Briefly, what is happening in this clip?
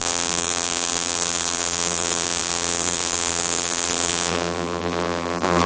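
MIG welding arc running steadily with an even crackle and hiss as a fill pass goes into a horizontal V-groove.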